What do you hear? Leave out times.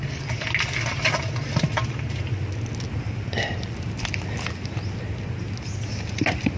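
Scattered knocks and splashes from a hand grabbing thrashing fish in a buried clay jar with a little water in it.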